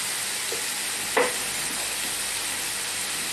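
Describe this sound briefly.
Sausage with chopped tomatoes and peppers sizzling steadily in a frying pan.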